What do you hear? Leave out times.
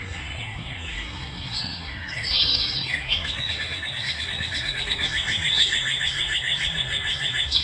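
Backyard birds chirping and calling.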